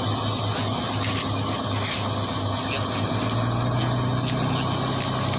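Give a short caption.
Dump truck's diesel engine running steadily as the truck drives slowly.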